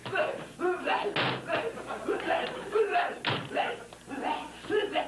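Two loud thumps, about one and three seconds in, amid wordless, mumbling voice sounds and laughter.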